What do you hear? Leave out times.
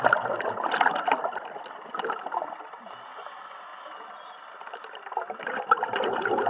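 Scuba diver breathing on a regulator underwater.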